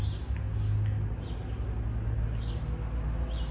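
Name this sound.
outdoor ambience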